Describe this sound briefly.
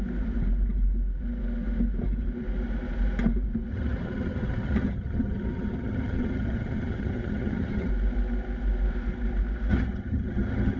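Nissan Patrol Y60 driving on a dirt road, heard from under the vehicle beside the rear axle. A steady rumble of tyres, road and drivetrain with heavy wind buffeting on the microphone, and a few brief knocks.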